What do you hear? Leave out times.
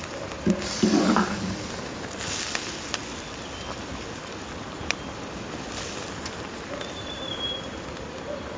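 Meat sizzling and bubbling in hot liquid in an iron wok, a steady hiss, with a metal ladle stirring and scraping the pan in a few short louder spells and clicks.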